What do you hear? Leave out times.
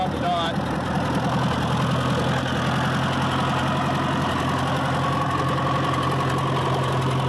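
Ford 8N tractor's four-cylinder flathead engine running steadily at idle, freshly started for the first time after years of sitting.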